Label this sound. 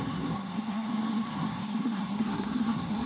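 coffee grinder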